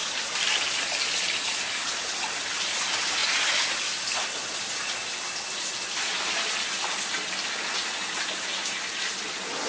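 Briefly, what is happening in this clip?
Running tap water and splashing as gloved hands stir and rinse chopped napa cabbage in a large tub of water.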